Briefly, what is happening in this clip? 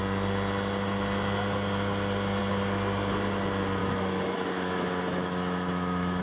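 Light aircraft's piston engine and propeller running with the engine speed changing.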